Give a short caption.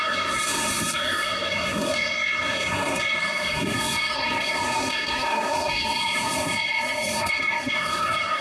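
Tweetsie Railroad No. 190, a narrow-gauge steam locomotive, moving slowly past with its train, its exhaust chuffing at a slow, even beat.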